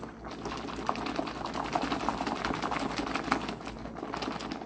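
A hand swishing and squeezing soapy water in a glass bowl, sloshing and splashing with many small crackles and pops as it works up a thick lather, stopping near the end.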